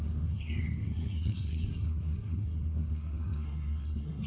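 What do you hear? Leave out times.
A steady low rumble.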